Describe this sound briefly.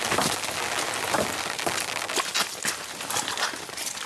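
Steady rain, with sharp cracks and clattering of dead wooden branches being carried and dropped onto a pile on the ground.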